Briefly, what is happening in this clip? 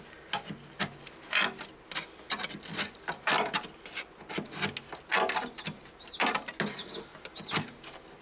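A hand tool prying and scraping around the lid of a metal bucket of old roofing tar, making irregular metallic clicks and scrapes as the lid is worked loose.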